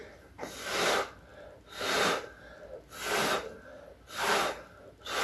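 A person blowing hard on wet acrylic paint in repeated puffs of breath, about one a second, pushing the cell mix outward to open a bloom.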